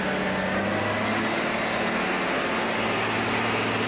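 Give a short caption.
Caterpillar wheel loader's heavy diesel engine running steadily under load while it pushes chopped maize silage.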